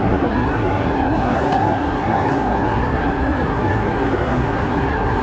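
London Underground 1996 stock Jubilee line train heard from inside the carriage while running through a tunnel: a steady, loud rumble of wheels on rails with a wavering whine on top.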